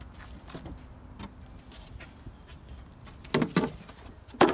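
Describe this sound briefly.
A sheet of 20 mm plywood being lifted out of a car boot, with light scrapes and clicks of wood against the car.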